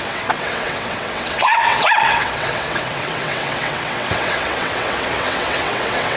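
Small dog giving two quick, sharp barks about one and a half seconds in while playing with a ball.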